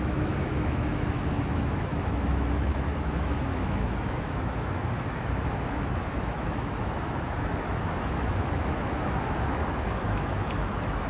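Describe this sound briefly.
Steady city-street traffic noise: cars and other vehicles running past in a continuous hum and rumble.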